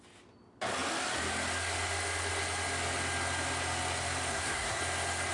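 An electric power tool switched on about half a second in: its motor whines up to speed within half a second, then runs steadily and loudly without load. A few light handling knocks come before it.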